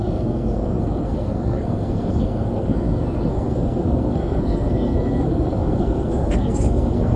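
Steady low outdoor background rumble, with a few faint high chirps and some light clicks near the end.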